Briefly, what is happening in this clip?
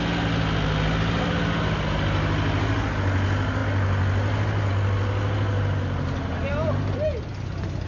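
Forklift engine running close by.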